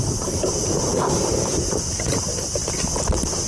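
Steady high-pitched drone of insects (cicadas or crickets) in the riverside trees, with scattered small knocks from handling gear in a small boat and one sharper knock about three seconds in.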